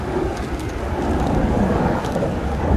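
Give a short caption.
Bicycle riding on a concrete path, heard from a handlebar-mounted camera: wind on the microphone and tyre rumble, with a few scattered rattling clicks.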